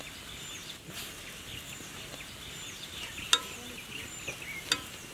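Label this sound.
frying oil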